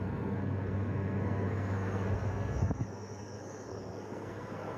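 Car running at highway speed, heard from inside the cabin: a steady low engine and road drone. About three seconds in there is a short knock, and the sound drops to a quieter, even rush of road and wind.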